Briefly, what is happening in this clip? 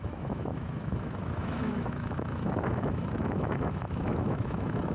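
Motorcycle running along a road with wind rushing over the microphone, and a vehicle horn honking.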